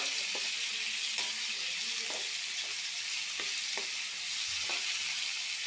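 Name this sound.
frying food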